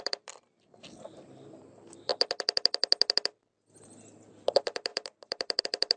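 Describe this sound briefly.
Small hammer tapping a steel pin set in a rusty iron gun part, peening its head over like a rivet.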